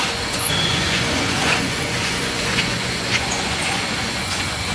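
Street traffic: a steady rumble of passing vehicles, with a few light clicks over it.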